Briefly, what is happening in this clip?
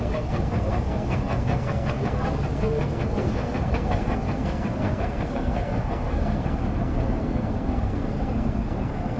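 Steam locomotive pulling away.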